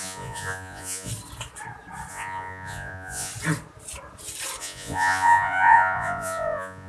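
Rooster crowing: one loud crow about four and a half seconds in that falls in pitch toward its end, with fainter crows from other roosters before it. Light scratching and rustling of hands working potting soil runs underneath.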